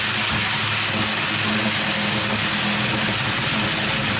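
A power saw cutting across the seam of a galvanized steel duct pipe, its motor running steadily with a constant hum under the metal-cutting noise.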